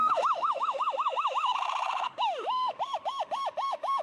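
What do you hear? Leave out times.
Fire apparatus sirens.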